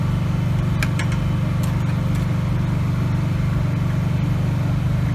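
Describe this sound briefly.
An engine running steadily, with a few light clicks from a screwdriver fastening a metal air filter housing.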